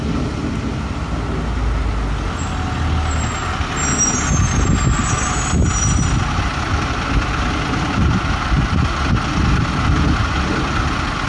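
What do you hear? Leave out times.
Distant 2003 Blue Bird International 3800 school bus, its DT466E straight-six diesel running under a steady low rumble.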